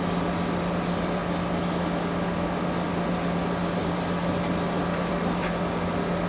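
Steady low hum with an even hiss: background room noise from a running machine, with no other event standing out.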